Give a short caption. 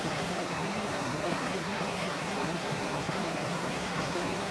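Steady, unchanging rushing noise like flowing water or a stream, even in level throughout.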